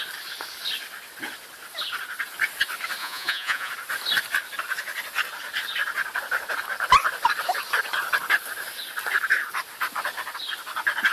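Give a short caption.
Dogs panting hard while playing rough, close up.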